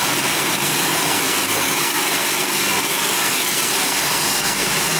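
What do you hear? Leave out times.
Steady running noise of the machinery on an instant-rice extrusion processing line: a loud, even mechanical noise with several constant hum tones underneath, unchanging throughout.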